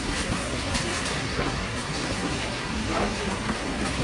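Norfolk Southern coal train's hopper cars rolling past: a steady rumble of wheels on rail, with scattered sharp clicks.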